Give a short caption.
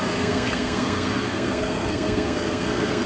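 XWOW R2 robot vacuum and mop running as it drives across the floor.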